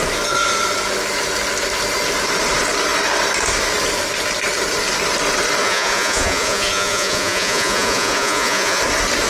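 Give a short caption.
Handheld electric mixer running steadily, its beaters churning a thick, crumbly mixture in a stainless steel bowl.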